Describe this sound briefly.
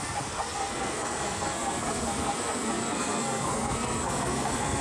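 Crawler bulldozer's diesel engine running with its steel tracks clanking.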